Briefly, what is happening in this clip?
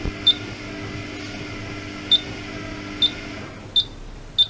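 Miele W5000 washing machine control panel giving a short, high beep at each button press, about fifteen beeps at irregular intervals as the menu is stepped through.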